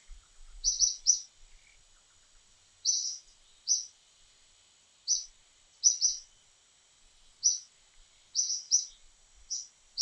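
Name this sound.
bird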